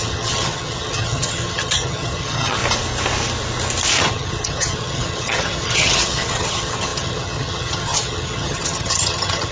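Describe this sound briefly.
Paper being handled and worked by hand: scattered, irregular crinkles and taps, over a steady low hum.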